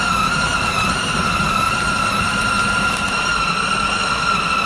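Food processor motor running steadily with a high, even whine while blending ground tofu into a wheat-gluten dough.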